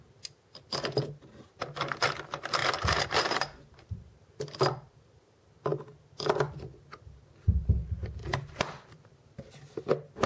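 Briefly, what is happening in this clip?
Brass rifle cartridges clinking and rattling in plastic ammunition boxes as they are handled, with clicks of the plastic boxes.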